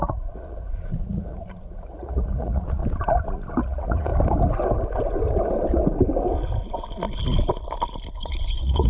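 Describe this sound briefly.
Muffled underwater sea noise heard through a submerged camera: a low, continuous rumble and gurgling of water against the housing, with many small knocks and clicks.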